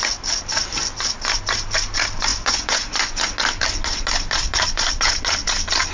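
Hand pepper mill grinding peppercorns: a steady, even run of crunching clicks at about five or six a second.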